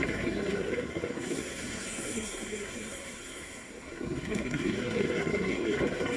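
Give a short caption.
Scuba diver breathing through a regulator underwater.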